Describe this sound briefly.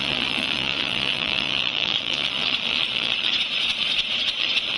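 RZFD-190 small paper bag machine running continuously: a steady mechanical whir with a strong high hiss.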